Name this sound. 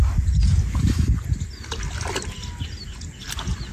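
water splashing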